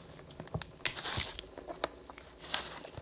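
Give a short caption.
Gloved hands unscrewing the plastic screw cap of an engine oil bottle and peeling its seal.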